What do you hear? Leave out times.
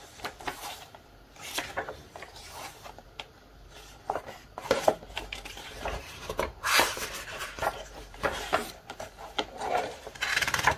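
Pages of a small book being turned and pressed flat by hand: a string of short, irregular paper rustles and rubs.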